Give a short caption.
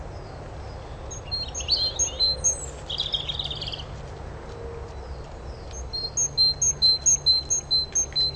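Small songbirds calling: a long, evenly repeated series of short high chips, broken by other brief chirps and trills.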